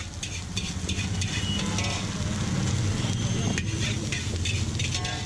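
Chicken fried rice sizzling in a large black wok as a metal spatula stirs it and scrapes it against the pan, with repeated scraping clicks over a steady low rumble.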